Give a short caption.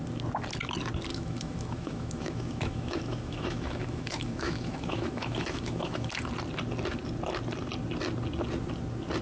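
Close-up eating: a person chewing and biting food, with many sharp mouth clicks throughout and a few louder ones.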